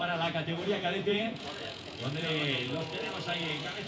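Mountain bike rear hub freewheel ticking fast and faintly as the rear wheel turns, with faint voices in the background.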